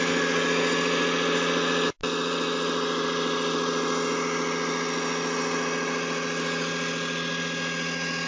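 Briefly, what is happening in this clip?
Diesel truck engine sound from RC scale model trucks, running steadily at idle-like speed.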